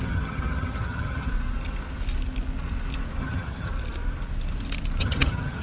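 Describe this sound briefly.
Kyosho Mini-Z 4x4 1/24-scale RC crawler's tyres crunching over loose rocks: clusters of sharp clicks and stone rattles in several bursts, over a steady low rumble.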